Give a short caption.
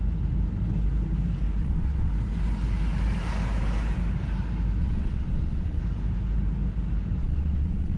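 Car driving on a wet road, heard from inside the cabin: a steady low rumble of engine and tyres with a haze of road and rain noise.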